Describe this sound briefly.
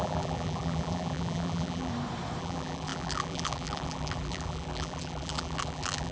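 Silver fox chewing food taken from a hand.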